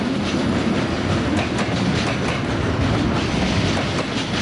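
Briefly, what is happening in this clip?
Wagons of an intermodal freight train, pocket wagons loaded with lorry semitrailers, rolling past: a loud, steady rumble of wheels on rail with continual clattering over the rail joints.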